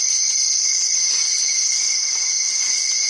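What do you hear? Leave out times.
Steady chorus of night insects: two unbroken high-pitched drones, one higher and louder than the other.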